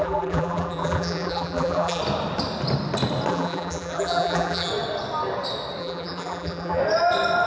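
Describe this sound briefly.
Basketball game on a hardwood gym floor: sneakers squeak again and again in short high chirps, the ball bounces, and players shout, all echoing in the large hall.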